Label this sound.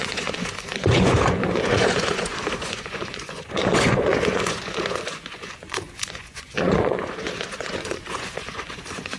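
gym chalk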